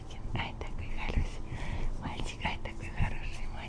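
A giant schnauzer puppy at play makes short, irregular breathy huffs and snuffles while mouthing a plush toy, with soft rustling on a blanket.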